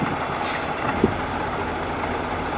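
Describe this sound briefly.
Dump truck running with its bed raised, tipping a load of dirt and rock.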